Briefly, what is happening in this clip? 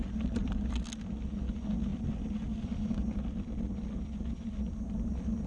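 Steady low rumble from a Gotway ACM electric unicycle riding over a rocky dirt trail, with a few sharp clicks and knocks as the tyre passes over stones.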